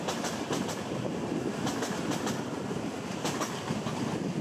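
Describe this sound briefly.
A train running past.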